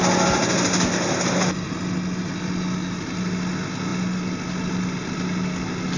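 Tractor engine running steadily while it tows a Gregoire grape harvester working a vine row, with a regular clatter of clicks over the engine hum. The sound changes abruptly about one and a half seconds in.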